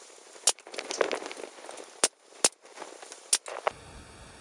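Brad nailer firing brads into wooden trim: four sharp snaps spread over about three seconds, with handling noise between them.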